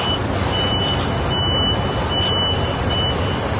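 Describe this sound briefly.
A vehicle's reversing alarm beeping repeatedly in one high pitch.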